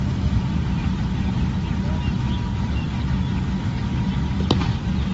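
Cricket bat striking a thrown cricket ball with a single sharp crack near the end, followed shortly by a fainter click, over a steady low engine-like rumble.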